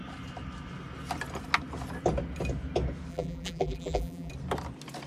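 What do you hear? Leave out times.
Hands working on parts in a small van's engine bay around the air intake and throttle body: a busy run of irregular plastic and metal clicks, knocks and rattles.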